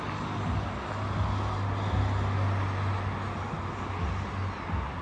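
A heavy diesel engine running with a low, steady rumble. It swells a little for a couple of seconds in the middle, over general yard noise.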